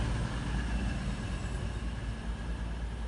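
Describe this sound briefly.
East Midlands Trains Class 222 Meridian diesel multiple unit passing.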